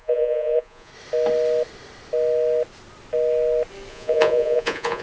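Telephone busy tone from a desk phone's handset after the caller has hung up: a two-note beep, about half a second long, repeating about once a second. Near the end the handset clatters down into its cradle and the tone stops.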